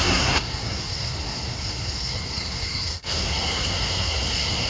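Crickets and other field insects trilling steadily as several high, even tones, with a faint low rumble beneath. The sound cuts out for an instant about three seconds in.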